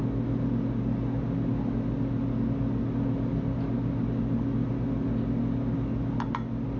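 Steady low mechanical hum of a running kitchen appliance. Near the end come two light clicks in quick succession.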